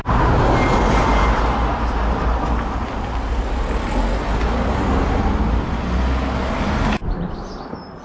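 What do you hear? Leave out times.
Road traffic, a car passing close by.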